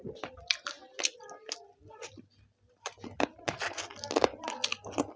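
Close-miked eating sounds: fingers pulling meat off a piece of chicken in a plate of biryani, then biting and chewing the chicken in wet, sharp clicks and crackles, loudest and densest from about two and a half seconds in.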